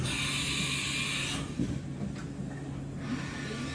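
Haas VF-2 CNC vertical mill making a tool change over the machine's steady hum. There is a clunk, then about a second of loud air hiss as the tool is released from the spindle, then a couple of clicks. Near the end the spindle spins up with a rising whine that levels off.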